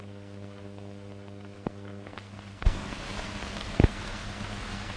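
Blank soundtrack of an old film: a steady low hum with faint crackles. About three seconds in, a loud pop comes and a hiss rises, with another pop a second later.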